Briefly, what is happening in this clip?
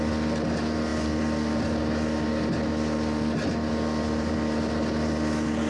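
Small motorboat's engine running at a steady pitch at cruising speed, with water rushing and spraying past the hull and wind on the microphone.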